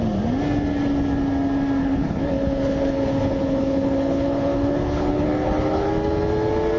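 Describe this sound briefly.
Motorcycle engine at track speed, heard from on board: its pitch climbs under acceleration and drops back several times as the rider shifts and brakes for corners.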